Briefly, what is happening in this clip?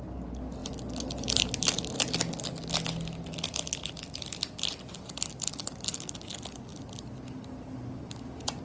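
Foil wrapper of a Pokémon card booster pack crinkling and being torn open by hand: constant small crackles.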